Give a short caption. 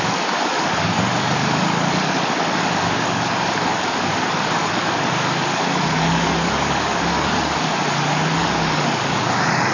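Motorcycle engine running at low revs with a slightly wavering pitch, over a steady rush of flowing water while the bike fords a canal.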